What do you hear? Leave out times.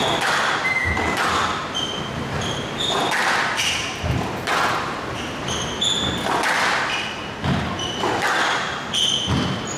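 Squash rally.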